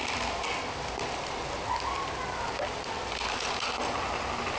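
Foil-wrapped chocolate coins clicking and crinkling as they are set by hand into a box, in irregular small taps over a faint steady room hiss.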